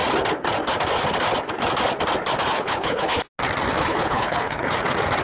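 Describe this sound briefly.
Long strings of firecrackers going off in a continuous, rapid crackle of bangs, broken by a few momentary gaps where the sound drops away.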